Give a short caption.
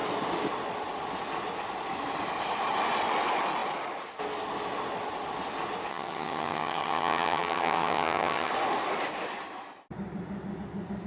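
Battery-powered toy train running on plastic track: the motor whirs and the wheels clatter steadily.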